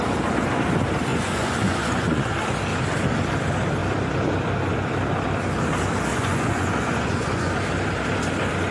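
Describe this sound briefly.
Pearl millet threshing machine running steadily: a loud, even mechanical drone with a low hum, unbroken throughout.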